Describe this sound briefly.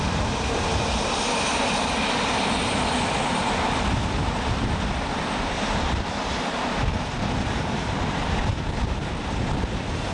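Freight train of open wagons passing close by behind a Siemens Vectron electric locomotive.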